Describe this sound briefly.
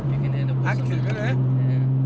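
Nissan Skyline R34 Tommy Kaira's turbocharged straight-six, heard from inside the cabin, accelerating through the gears.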